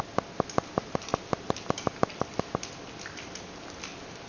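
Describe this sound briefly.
Westie puppy eating from its bowl.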